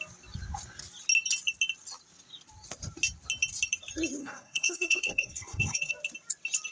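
A short animal call about four and a half seconds in, over rapid high chirps, with a few low rumbling stretches.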